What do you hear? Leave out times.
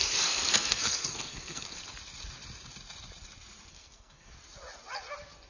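Dogs running through dry fallen leaves.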